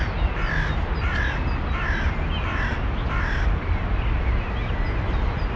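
A crow cawing about six times in quick succession, the calls stopping a little before three and a half seconds in, over a steady low rumble.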